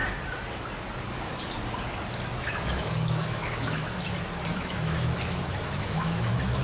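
Shallow brook trickling and splashing over stones, a steady babble of running water with many small drips and splashes.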